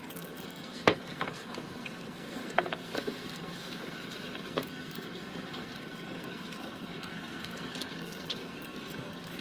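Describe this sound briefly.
Steady low hum of a boat engine idling under wind and water noise, with scattered light clicks and taps as fishing gear is handled.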